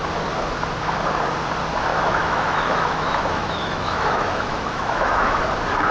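Small waves lapping on a pebble beach: a steady wash that swells and falls back every second or so.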